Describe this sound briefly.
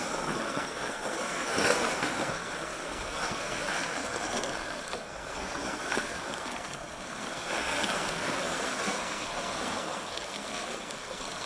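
Small lake waves lapping and splashing against flat sandstone ledges: a steady wash of water.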